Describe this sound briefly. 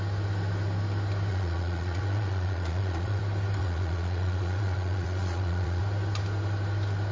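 Steady low hum and hiss of a stainless-steel pot of water at a rolling boil on a gas hob, with a few light clicks as a slotted metal skimmer knocks against the pot.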